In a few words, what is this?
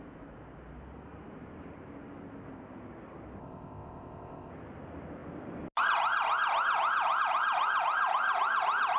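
siren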